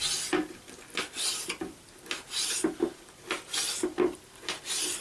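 Kitchen knife slicing a herring fillet into pieces on a plastic cutting board: repeated short scraping strokes with taps of the blade on the board, about two a second.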